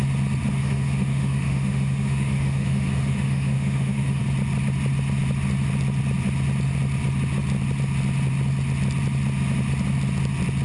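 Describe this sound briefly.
Helicopter in flight, heard from inside the cabin: the engine and rotor make a loud, steady drone with a strong low hum that does not change.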